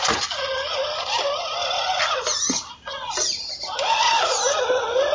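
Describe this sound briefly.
Radio-controlled rock crawler's electric motor and gear drive whining, the pitch rising and falling with the throttle.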